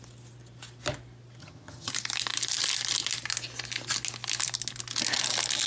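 Foil wrapper of a trading-card pack crinkling as it is handled, a rapid, dense crackle starting about two seconds in. A single light click comes about a second in.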